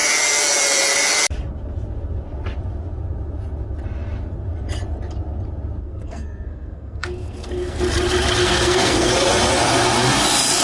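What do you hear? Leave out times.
Angle grinder with a thin cut-off wheel cutting through the steel of an old circular saw blade: a harsh grinding hiss over a steady, slightly wavering motor whine.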